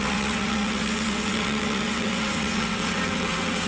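Valtra A950 tractor's diesel engine running steadily under load, driving a PTO forage harvester that is chopping giant sorghum. A constant, even drone with a strong steady hum.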